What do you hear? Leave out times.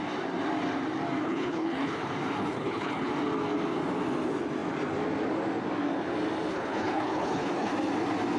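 Dirt late model race cars' V8 engines running hard around a dirt oval during a race.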